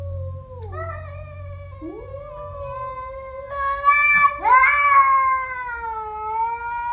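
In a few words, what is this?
cat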